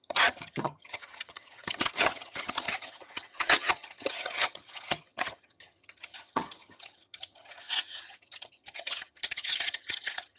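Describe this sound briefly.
Foil card-pack wrappers being torn open and crinkled by hand, in repeated irregular bursts with a few short pauses, as packs of Topps Finest soccer cards are ripped.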